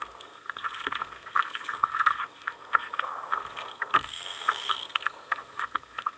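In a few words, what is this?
water lapping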